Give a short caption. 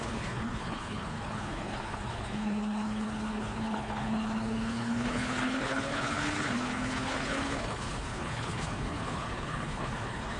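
Nissan GT-R R35's twin-turbo V6 heard from inside the cabin on a fast track lap. The engine pitch climbs under hard acceleration and drops sharply at quick upshifts, over constant loud road and tyre noise.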